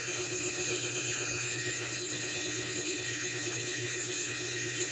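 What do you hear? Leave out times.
Electric beard clipper running with a steady, even buzz as it trims a beard.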